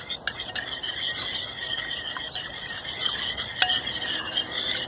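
A spoon stirring a thick, runny glue-and-baking-soda slime mixture in a glass bowl, with a few light clicks of metal on glass, the sharpest near the end. Behind it runs a steady high-pitched chorus of calling animals.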